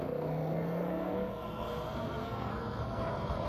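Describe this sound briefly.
Drag-racing cars' engines at full throttle accelerating down the strip, the engine note climbing in pitch again and again as they pull through the gears.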